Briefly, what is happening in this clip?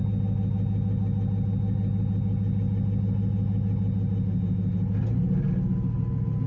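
A vehicle engine running with a steady low drone.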